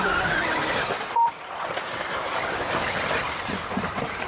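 13.5T brushless 4WD electric RC buggies racing: a steady hiss of motors and tyres with a brief rising whine at the start, a single short sharp beep about one and a half seconds in, and a few quick knocks near the end.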